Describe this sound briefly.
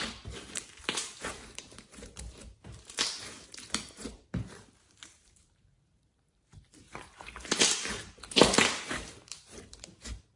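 Hands squeezing, pressing and stretching a large mass of orange slime mixed with clay: dense runs of small wet crackles and pops. They come in three stretches with short silent breaks between them.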